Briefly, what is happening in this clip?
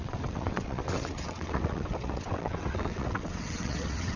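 Trolling reel cranked steadily to wind in a hooked fish, its gears clicking rapidly, over the steady low hum of the boat's engine.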